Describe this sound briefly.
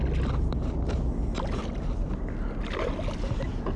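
Water sloshing and lapping against a plastic kayak hull, with scattered knocks and small splashes while a hooked barracuda is fought up to the kayak.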